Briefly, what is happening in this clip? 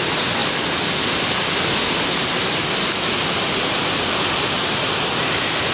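Shallow creek water rushing steadily over rocks and a small waterfall, an even, unbroken roar.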